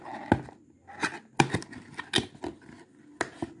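A small cardboard box being handled and opened by hand: a series of sharp scrapes and clicks as the flap is pulled open, with paper rustling.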